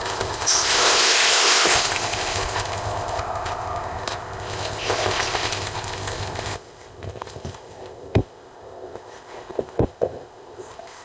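Rustling and scraping of dry leaf litter and brush as someone moves through the woods, with a loud burst about a second in. It drops off abruptly, then a few sharp snaps and crunches are heard, one near the middle and a quick cluster a little later.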